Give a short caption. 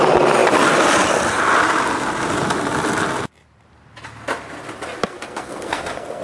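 Skateboard wheels rolling over concrete and asphalt in a steady rough rumble, with sharp clacks of the board popping and landing.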